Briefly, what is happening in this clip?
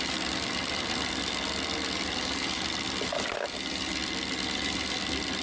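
Clicks and knocks of kindling and wood-wool firelighters being handled while lighting up a miniature steam traction engine, with one louder sharp knock well into the sound, over a steady mechanical hum.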